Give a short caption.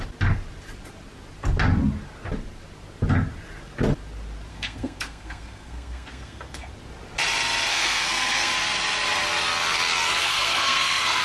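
A series of light knocks and clicks from small bathroom items being handled and set down.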